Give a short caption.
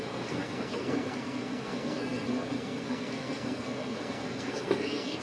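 Berner Oberland-Bahn narrow-gauge passenger train running steadily, heard from inside the carriage: a continuous rumble of the running gear, with a few sharp clicks spread through it.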